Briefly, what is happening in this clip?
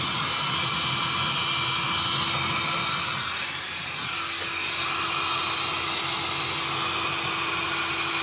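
Handheld electric heat gun blowing steadily while it melts frost off a freezer's iced-up evaporator coil.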